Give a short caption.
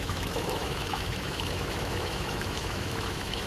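Shallow seawater trickling and washing over pebbles in a low-tide pool, a steady watery rush with a low rumble underneath.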